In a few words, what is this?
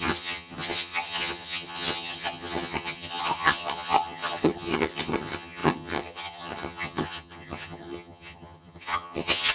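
crunching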